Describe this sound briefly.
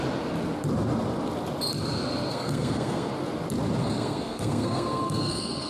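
Basketball being dribbled on a hardwood gym floor.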